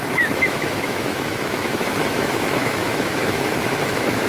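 Steady hiss of rain falling on an open umbrella and on floodwater, with one short high chirp about half a second in.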